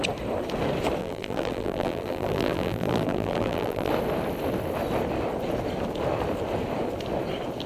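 Wind buffeting a helmet-mounted microphone, mixed with a horse's hoofbeats on grass as it travels across the cross-country course.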